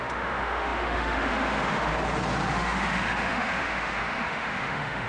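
An SUV passing on the street: its tyre and engine noise rises to a peak about two seconds in, then fades as it drives away.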